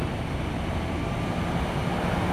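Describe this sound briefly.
A new BMW S1000RR-family superbike's inline-four engine running steadily at highway cruising speed, buried in heavy wind rush over the rider's microphone.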